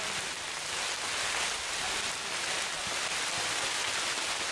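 Steady hiss of rain falling on the forest leaves.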